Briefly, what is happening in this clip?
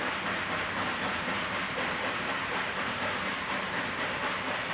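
K-36 2-8-2 narrow-gauge steam locomotive working hard upgrade with a heavy tonnage train, heard from inside the cab: a steady, rhythmic exhaust beat with hiss.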